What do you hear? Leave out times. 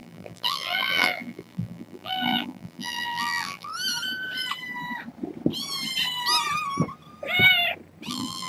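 Kittens meowing over and over, a run of short high-pitched calls that vary in pitch, one after another.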